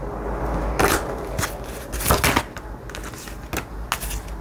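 A deck of divination cards being shuffled and handled on a table. There is a soft rustle for the first two seconds, then a series of sharp card snaps and taps, the loudest about halfway through.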